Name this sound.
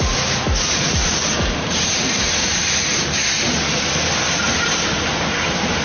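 pressure washer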